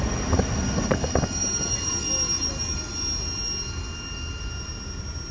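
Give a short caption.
Freight train flatcars rolling past and away, a steady low rumble of steel wheels on rail.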